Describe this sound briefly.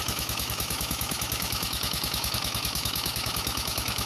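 Small stationary diesel engine running steadily at constant speed with a fast, even beat of firing pulses, driving a tubewell water pump.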